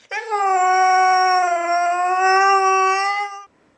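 A Siberian husky's single long howl, held at a nearly steady pitch with a slight dip in the middle, ending about half a second before the close.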